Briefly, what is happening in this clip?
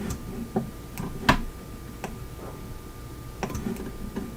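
Scattered clicks of a computer mouse, about ten at irregular intervals.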